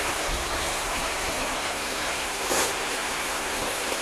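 Steady rushing of a flowing river, with one short soft sound about two and a half seconds in.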